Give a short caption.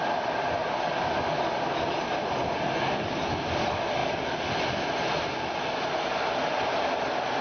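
Steady running noise of a Saltsjöbanan Class C10 electric commuter train cruising, heard from inside the car: an even rumble of wheels on rail with a constant hum. Faint clicks come now and then.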